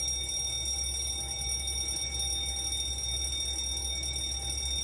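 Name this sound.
crossing bell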